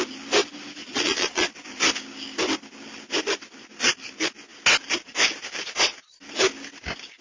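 Truck cab jolting over a rough dirt track: irregular sharp knocks and rattles, two or three a second, over a steady engine hum.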